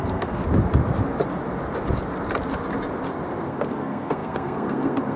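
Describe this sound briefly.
Flashband self-adhesive flashing strip being handled.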